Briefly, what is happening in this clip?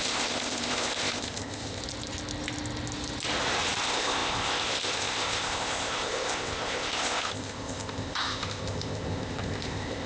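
Garden hose spray nozzle jetting water onto a car hood panel, a steady hiss and patter of water on the paint as the soap is rinsed off.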